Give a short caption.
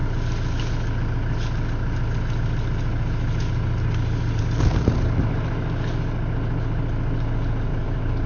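Safari vehicle's engine idling steadily.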